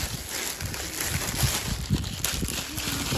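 A thin plastic carrier bag rustling and crinkling, along with dry leafy chickpea stems brushing against it, as a bunch of fresh green chickpea plants is pulled up out of the bag.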